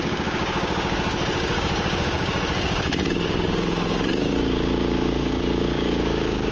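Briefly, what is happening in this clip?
Small gasoline engine on a concrete power buggy running steadily just after an oil change, run to check the oil level.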